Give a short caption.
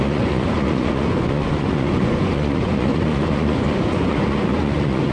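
Shallow mountain stream running fast over rocks and pebbles, heard close to the water surface: a steady, unbroken rushing and babbling of water.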